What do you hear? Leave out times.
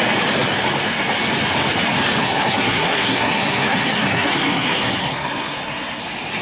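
Express train of LHB passenger coaches passing at speed behind an electric locomotive.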